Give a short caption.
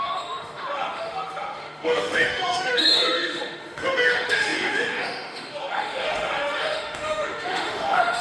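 Indoor basketball game: a ball bouncing on the gym floor.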